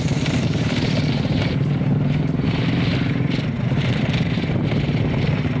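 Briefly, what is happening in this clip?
Motorcycle engine running at a steady pace as it is ridden, heard from on the bike.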